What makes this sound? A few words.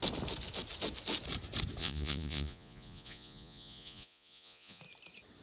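water hose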